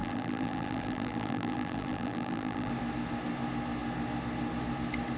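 Long Wei PS-3010DF lab power supply running with its output shorted for a current test: a steady hum, with a few faint clicks.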